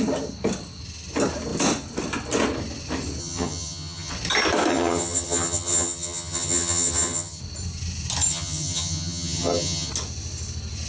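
Dillon RL 550B progressive reloading press being cycled to load .45 ACP. It makes a run of metallic clicks and clacks from the handle strokes and the indexing shell plate, with a longer, louder scraping rush about four seconds in.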